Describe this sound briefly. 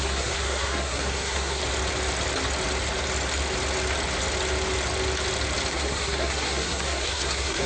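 Frick sawmill's large circular saw blade spinning free between cuts, with its belt-driven mill machinery running: a steady hum with a held tone, with no cut in progress.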